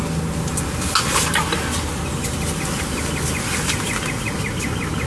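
A sharp click about a second in, then a fast, even trill of short high notes from a bird calling for a couple of seconds.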